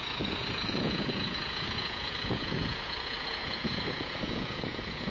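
Heavy prime mover truck's diesel engine running as it tows a lowboy trailer slowly past, under a steady high-pitched hiss.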